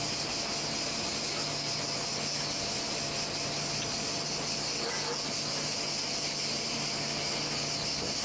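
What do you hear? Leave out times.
Steady, high-pitched chorus of insects chirring in summer countryside.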